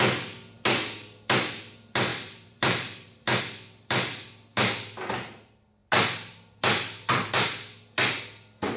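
A hammer swung two-handed strikes hard steel again and again, about one and a half blows a second, each with a short metallic ring, and pauses briefly about five and a half seconds in. The blows land on the boss around a tapered shaft on the buggy's front suspension, to deform and shock it so that the seized taper drops out.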